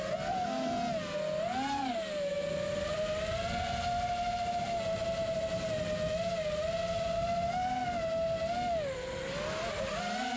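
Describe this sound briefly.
FPV racing quadcopter's brushless motors and propellers whining, heard from its onboard camera.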